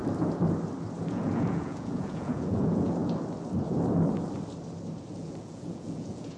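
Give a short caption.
Thunderstorm.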